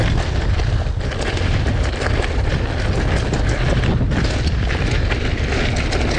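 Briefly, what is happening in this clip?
Wind buffeting an action camera's microphone over the rush of mountain-bike tyres rolling on a dirt singletrack, a steady low rumble with small clicks and knocks from the bike.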